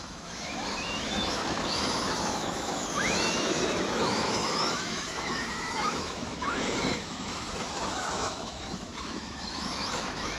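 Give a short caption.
Large electric RC off-road cars being driven, their brushless motors whining up and down in pitch with the throttle over a steady rushing noise.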